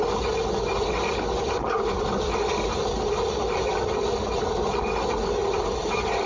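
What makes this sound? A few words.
steam whistle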